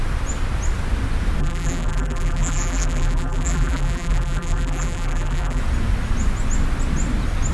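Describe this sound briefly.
Steady outdoor background noise with a low hum, with many short, high bird chirps scattered throughout.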